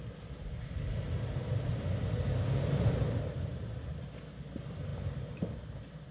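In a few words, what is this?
SUV engine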